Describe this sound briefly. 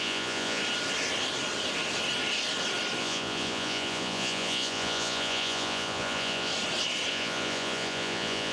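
Aircraft turbine engines running at idle: a steady rush with a high whine held at one pitch.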